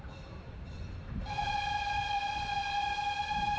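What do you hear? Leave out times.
Locomotive whistle.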